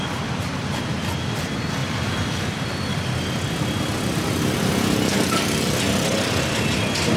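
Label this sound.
traffic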